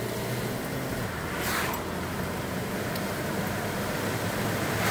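Steady road and engine hum inside a moving car's cabin, with two brief swishes about two and five seconds in.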